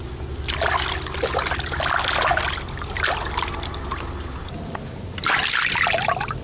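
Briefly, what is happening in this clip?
Water splashing and sloshing in several bursts.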